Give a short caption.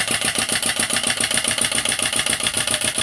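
Model flame-licker (vacuum) engine running with a rapid, even mechanical beat as its valve and piston cycle.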